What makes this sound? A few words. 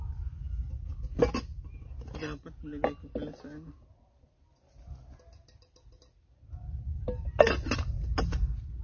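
cookware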